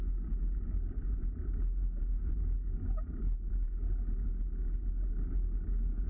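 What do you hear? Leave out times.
Steady road and wind noise of travel along a road, strongest in the low end and unbroken throughout.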